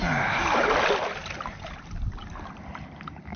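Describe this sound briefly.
Someone wading through flooded brush.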